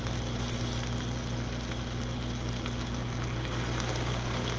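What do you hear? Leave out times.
Breaded fish pieces frying in shallow oil in a skillet: a steady sizzle with a couple of brief pops.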